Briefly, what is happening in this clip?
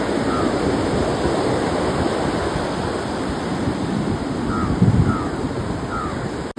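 Rough sea surf breaking and washing up a sandy beach, a steady rush of water.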